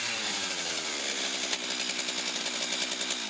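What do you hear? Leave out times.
Chainsaw on an Alaskan chainsaw mill, fitted with a ripping chain, ripping a Douglas fir log lengthwise.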